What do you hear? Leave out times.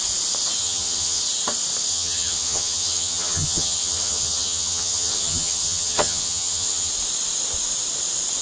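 Steady, high-pitched chorus of insects shrilling without a break. A couple of faint knocks can be heard over it.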